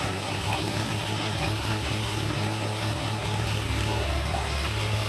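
Diesel tractor engine running with a steady low hum, which pulses for the first few seconds and then evens out.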